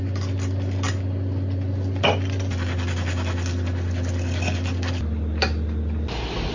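Knife and fork scraping and clicking against a ceramic plate while cutting a bread-wrapped hot dog, with one sharper clink about two seconds in, over a steady low hum. Near the end it gives way to a steady hiss.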